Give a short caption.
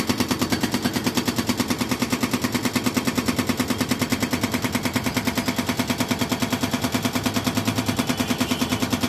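Excavator-mounted hydraulic breaker hammering hard concrete, a rapid, even stream of blows that runs on without a pause as the slab breaks into pieces.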